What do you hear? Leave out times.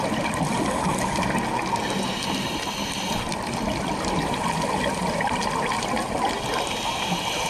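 Scuba regulator breathing heard underwater.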